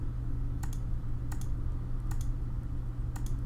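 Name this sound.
computer mouse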